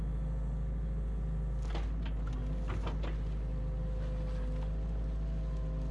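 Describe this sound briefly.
New Holland Kobelco E50.2 mini excavator's diesel engine running steadily under working load, with a hydraulic whine that shifts in pitch as the arm and bucket move.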